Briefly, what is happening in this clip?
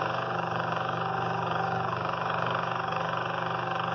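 Scroll saw running steadily with a motor hum, its non-reverse-tooth blade cutting slowly across the grain of a thick cedar block.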